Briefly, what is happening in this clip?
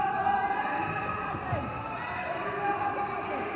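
Spectators and coaches shouting and talking over one another in a gym during a wrestling bout.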